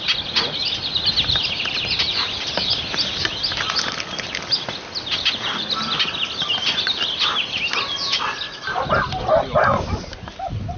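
Many small birds chirping and twittering in quick, high-pitched calls. Near the end, a run of short, louder scuffing sounds takes over.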